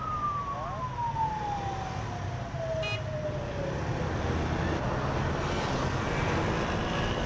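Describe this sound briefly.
Riding a motorbike through city traffic: steady engine and road rumble.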